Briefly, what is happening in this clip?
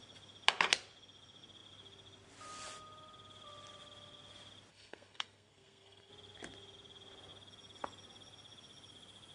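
Pen writing on notebook paper in irregular bursts of scratches and sharp taps, over a steady background of chirping crickets and insects from a night-forest ambience track.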